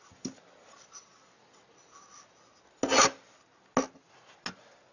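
Handling noise from an oil filter housing cap and the old paper filter element being moved and set down on a concrete floor: a few sharp knocks and a short scrape about three seconds in, the loudest sound.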